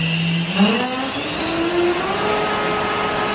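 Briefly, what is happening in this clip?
Dynam 70 mm 12-blade electric ducted fan, driven by its 2600 kV brushless motor on a 3S battery, running under a static thrust test with a steady pitched hum and a high whine.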